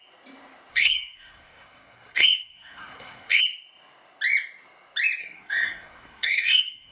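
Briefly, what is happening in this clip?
Cockatiels calling over and over.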